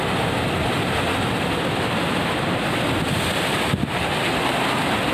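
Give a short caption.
Sea surf washing and breaking on the shore, mixed with wind rumbling on the microphone, as a steady rushing noise.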